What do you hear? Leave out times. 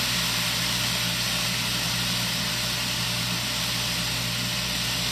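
HO scale model trains running on the track.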